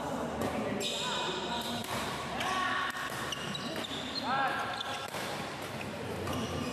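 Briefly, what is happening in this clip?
Badminton doubles rally in a large hall: rackets striking a shuttlecock in sharp, echoing hits, with people's voices through much of the time.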